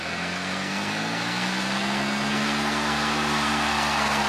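John Deere Gator utility vehicle's engine running as it drives closer, its pitch rising a little in the first couple of seconds and then holding while the sound grows steadily louder.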